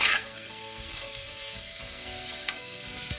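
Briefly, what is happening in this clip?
Chopped ash gourd sizzling in a hot pan while a spatula stirs it, with about eight separate scrapes of the spatula against the pan.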